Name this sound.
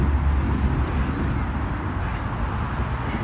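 vehicle engine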